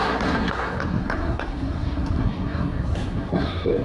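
Audience applause dying away: a few scattered hand claps in the first second and a half, then low room noise.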